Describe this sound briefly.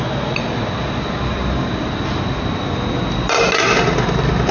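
A few sharp clinks of metal kitchenware, likely the pizza pan or a utensil, while tomato slices go on the pizza.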